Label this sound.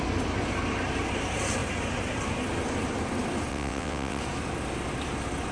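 bus engine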